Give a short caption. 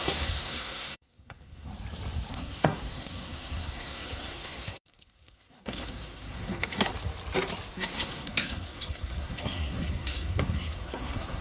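Sliced onions frying in hot oil in a large cast-iron pot, a steady sizzle, while a wooden paddle stirs them.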